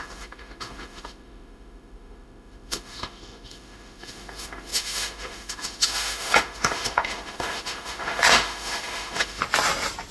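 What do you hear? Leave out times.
A plastic blister pack on a card backing being handled and opened by hand.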